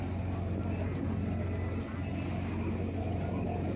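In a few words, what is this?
boat engine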